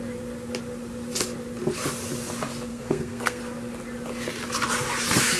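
Pages of a thick glossy photobook being handled: a few light taps and paper rustles, then a page turned with a swish near the end. A steady low hum runs underneath.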